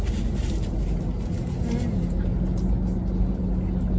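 Low, steady hum of a car's cabin with the engine idling. About halfway through, a faint hum tone dips slightly in pitch and then holds steady.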